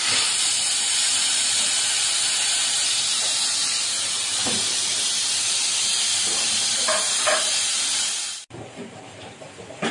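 Stovetop pressure cooker venting steam in a loud, steady hiss while a knife blade props up its weight valve to release the pressure before opening. The hiss cuts off suddenly about eight and a half seconds in, followed by faint clicks of the cooker being handled.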